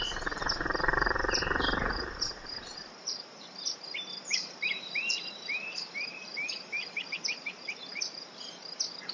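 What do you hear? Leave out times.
Spring woodland ambience: many short bird chirps over a steady high-pitched insect-like trill.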